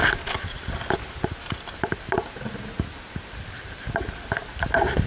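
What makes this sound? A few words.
dog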